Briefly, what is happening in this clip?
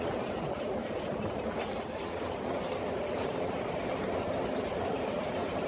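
Engine of an open tube-frame off-road buggy running steadily while under way, with wind rushing over the microphone.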